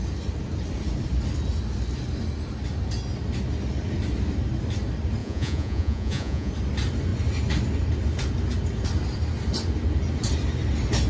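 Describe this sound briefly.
CSX freight train of open-top hopper cars rolling past.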